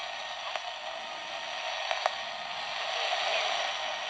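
Shortwave radio static hissing from the small speaker of a Kosmos kit receiver tuned through a crystal-controlled converter on the 49 m band, with a few sharp clicks. The hiss has no bass and grows slightly louder near the end.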